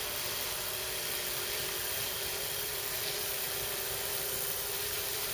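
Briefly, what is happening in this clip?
Yuneec Typhoon Q500 4K quadcopter in flight: its four propellers and electric motors give a steady hum at a nearly constant pitch over a rushing hiss.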